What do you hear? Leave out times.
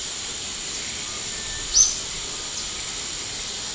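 A steady high insect drone.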